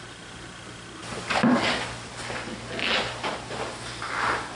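A solid oak box lid on wooden hinge pins being worked: a sharp wooden knock about a second in, then softer scraping and knocking of wood on wood.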